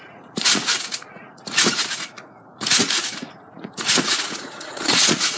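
A scooter rider bouncing on a trampoline: five landings about a second apart, each a short noisy hit of the scooter and rider on the mat and springs.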